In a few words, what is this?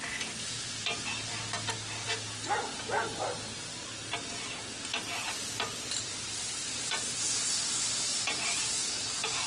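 griddle sizzling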